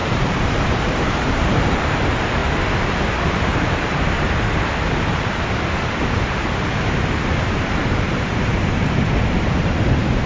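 Steady rushing noise of a fast white-water mountain river, mixed with wind on the microphone.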